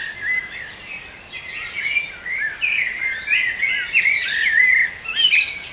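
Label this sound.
bird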